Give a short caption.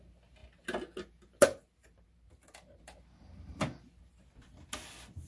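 Plastic clicks and knocks of a treasure-chest CD player being handled: its hinged CD lid opened and shut, the disc touched and a front button pressed. Separate clicks come one by one.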